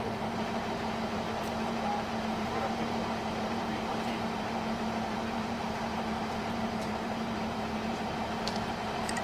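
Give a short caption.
Diesel fire engine idling steadily at a standstill: a constant engine hum with a steady low drone that does not change.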